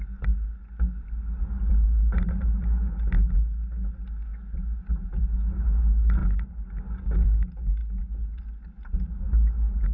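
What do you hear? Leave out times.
Rowing shell moving through the water under a double scull: water rushing along the hull, heavy wind buffeting on the microphone, and sharp knocks that come again and again with the strokes.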